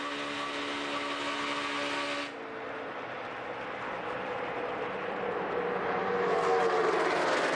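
On-board audio of a NASCAR Cup stock car's V8 engine running at a steady high pitch while drafting in the pack. About two and a half seconds in it gives way to trackside sound of the pack of stock cars passing, which swells louder near the end.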